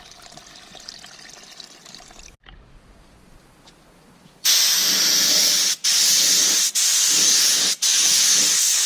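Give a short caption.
Compressed-air gravity-feed spray gun spraying acrylic paint onto a car bumper.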